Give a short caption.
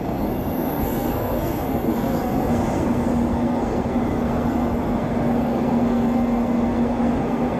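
Queensland Rail electric train running, heard from inside the passenger carriage: a continuous rumble of wheels on track.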